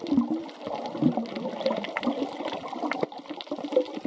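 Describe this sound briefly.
Muffled underwater sound of water bubbling and crackling, heard with the microphone just below the surface.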